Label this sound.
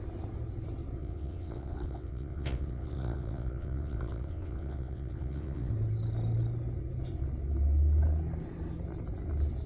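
cat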